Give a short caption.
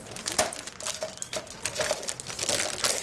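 Crinkling and rustling of something handled by hand: a continuous irregular run of small crackles with a few sharper clicks.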